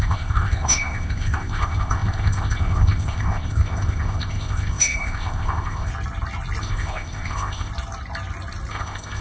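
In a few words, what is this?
water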